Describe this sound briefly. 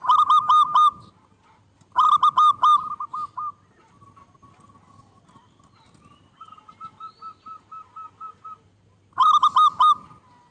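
Zebra doves (perkutut) singing their rapid staccato cooing phrases and answering one another.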